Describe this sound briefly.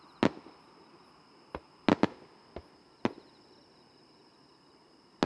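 Firework shells bursting in the sky.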